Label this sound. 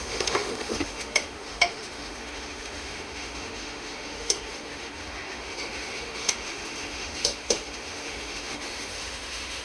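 frying meat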